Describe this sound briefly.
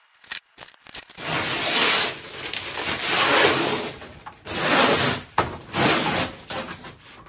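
Clear plastic packaging crinkling and rustling as it is pulled off a semi-flexible solar panel and bunched up by hand.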